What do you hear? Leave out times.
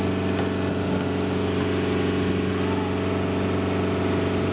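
Engine of a motorized outrigger fishing boat (bangka) running steadily under way, a constant drone.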